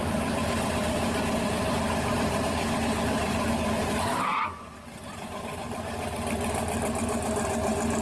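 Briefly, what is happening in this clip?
Big-block V8 of a 1967 Chevy II Nova pro street car running loud and steady as the car pulls away slowly.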